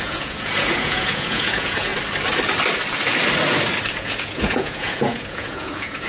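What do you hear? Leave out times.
Breath blown in several puffs onto a rubber balloon shrunk by liquid nitrogen, warming it so it inflates again.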